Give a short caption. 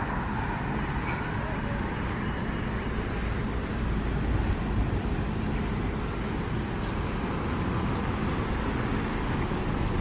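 A car passing on the road.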